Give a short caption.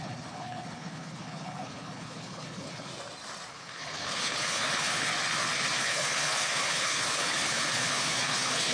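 Chevrolet K5 Blazer engine revving up and down in repeated surges as the truck ploughs through a mud pit.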